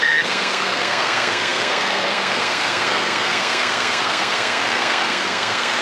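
CB radio receiver on channel 28: a brief high beep as a transmission ends, then steady static hiss from the open channel, with a faint low hum underneath.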